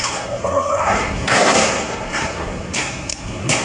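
Metal work noises as the old steel wire rope comes off a boom truck's crane. A short rising squeak is followed about one and a half seconds in by a loud, noisy scrape lasting under half a second, then a few sharp clicks and knocks.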